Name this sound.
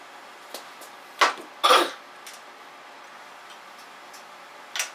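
impact wrench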